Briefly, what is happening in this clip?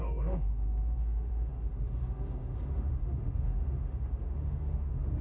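A Trabant 601's air-cooled two-cylinder two-stroke engine running while the car drives, heard from inside the cabin with road noise.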